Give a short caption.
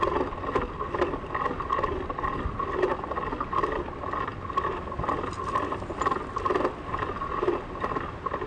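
Steady rush of wind and tyre noise from a Citi Bike being ridden along city streets, with small rattles and ticks from the bike throughout, heard through a body-worn camera's microphone.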